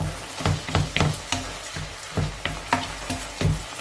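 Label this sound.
spatula on pan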